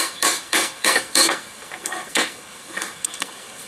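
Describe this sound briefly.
Claw hammer striking a steel sword blade laid on the anvil of a bench vise.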